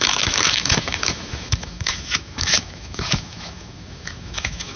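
Foil trading-card booster pack wrapper crinkling and crackling as the stack of Pokémon cards is slid out of it, with the cards clicking against each other. The crackling is densest in the first second, thins to a few scattered ticks, and goes quiet after about three and a half seconds.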